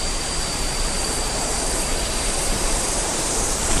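Steady, even rush of a waterfall's falling water heard through jungle, with insects singing high above it in a thin, steady tone.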